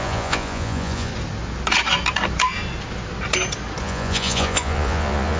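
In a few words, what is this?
pliers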